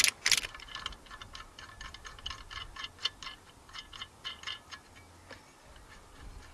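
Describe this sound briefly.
Socket ratchet turning a 13 mm bolt.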